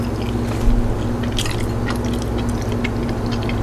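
A person chewing soft food close to the microphone, with small wet mouth clicks and a soft bump about a second in.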